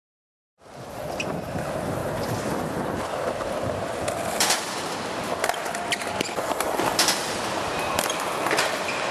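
Skateboard wheels rolling on concrete, starting about half a second in, with sharp clacks of the board popping and landing several times in the second half.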